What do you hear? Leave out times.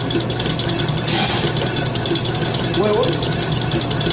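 Electric mixer motor running steadily with a fast, even pulsing hum.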